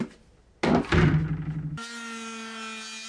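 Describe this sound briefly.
Hand-held rotary tool with a small cut-off disc cutting a clear, vacuum-formed plastic windshield blank.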